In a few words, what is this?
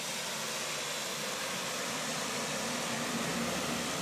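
turboprop aircraft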